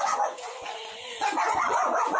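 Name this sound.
dog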